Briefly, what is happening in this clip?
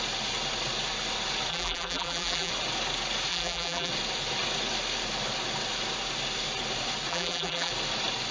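Coast Guard MH-65 Dolphin helicopter hovering low overhead during a basket hoist: a steady turbine whine over rotor noise, with the rotor downwash buffeting the microphone.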